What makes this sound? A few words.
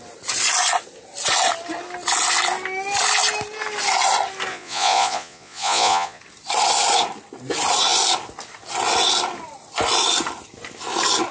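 hand milking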